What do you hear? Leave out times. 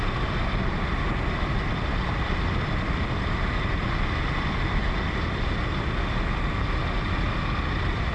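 KTM 1090 Adventure motorcycle riding at an even pace: its V-twin engine runs steadily under a rush of wind noise.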